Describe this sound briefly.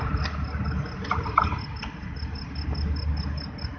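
Low rumble of a passenger train's coaches fading as the train rolls away.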